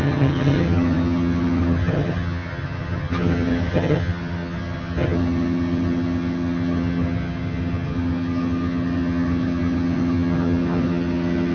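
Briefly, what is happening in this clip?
Porsche 911 GT2 RS's twin-turbo flat-six under hard acceleration.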